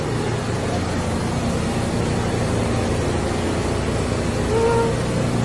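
New York City subway train giving off a steady rumble and low hum beside the platform.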